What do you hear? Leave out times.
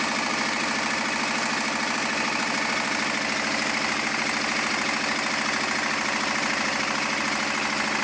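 Small diesel engine of a portable generator set running steadily at a constant speed, with a fast, even beat of firing pulses.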